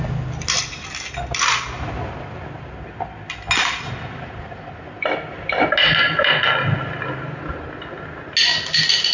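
Marbles rolling and clacking down a wooden zigzag marble run: a few sharp separate clicks, then runs of rattling as they bounce through the curves, with a fast dense rattle near the end.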